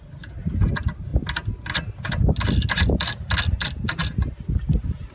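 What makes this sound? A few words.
bolts and nuts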